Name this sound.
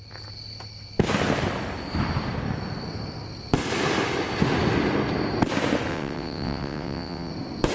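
fireworks cake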